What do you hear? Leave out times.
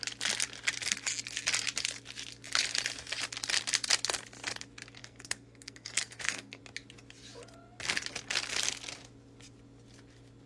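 Foil booster-pack wrapper crinkling and tearing, with trading cards being flipped through by hand in a run of small clicks and rustles.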